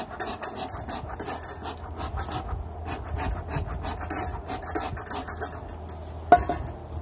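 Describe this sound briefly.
Bee smoker worked over an open beehive.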